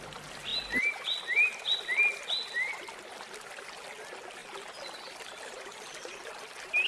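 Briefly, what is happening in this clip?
Pot of fish soup at a full boil, bubbling steadily.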